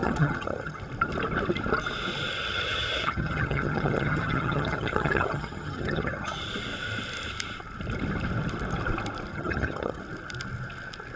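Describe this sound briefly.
Scuba diver breathing through a regulator underwater, heard through a GoPro waterproof housing.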